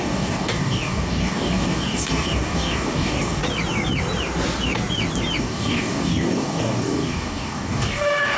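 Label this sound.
hoe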